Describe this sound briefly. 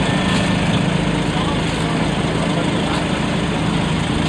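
Diesel engine of a heavy-haulage truck running steadily at low speed, a low even drone, with a few faint clicks.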